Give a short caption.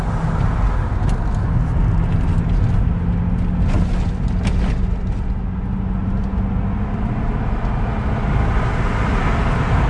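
Car interior road noise while driving in traffic: a continuous low rumble of tyres and engine with a steady low drone, swelling now and then.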